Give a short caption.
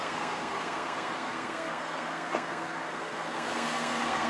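Trolleybus running along a street amid passing traffic: tyre and motor noise that swells and fades several times as vehicles go by.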